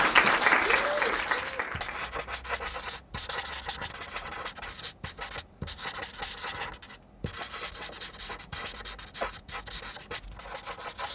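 Marker pen writing on a white drawing surface: a scratchy squeak of the felt tip in strokes, broken by several brief pauses as the pen lifts between words.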